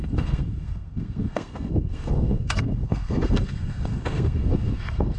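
Wind buffeting the microphone, with irregular crunching footsteps in crusty snow and slushy shoreline ice.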